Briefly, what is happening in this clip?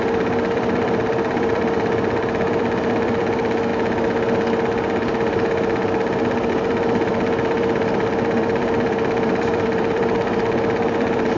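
Cine film projector running: a steady mechanical whir with a constant mid-pitched hum.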